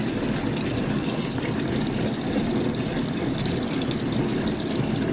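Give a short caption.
Water pouring in a steady stream from the open dispensing tap of a frozen beverage machine's bowl and splashing into a container of water below, as the bowl is drained.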